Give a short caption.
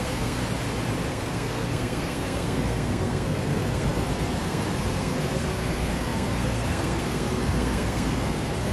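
Battery recycling line machinery running: a loud, even rushing noise of shredded material pouring over a vibrating screen.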